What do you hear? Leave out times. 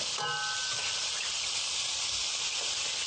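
Hot fat and beef drippings sizzling steadily in a stainless steel pot just after searing short ribs.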